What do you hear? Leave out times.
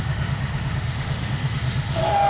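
ALCO diesel locomotive approaching at speed: its engine rumble grows steadily louder throughout.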